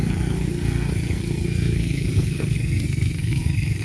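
A motor running steadily, a low even rumble.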